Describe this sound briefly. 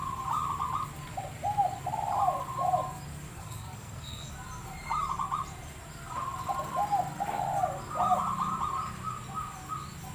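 Zebra dove (perkutut) cooing.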